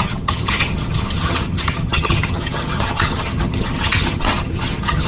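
Scattered light clicks and rustles of small packaging being handled and opened as the fitness band's USB charger is taken out of its box.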